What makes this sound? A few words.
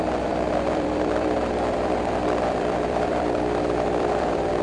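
airboat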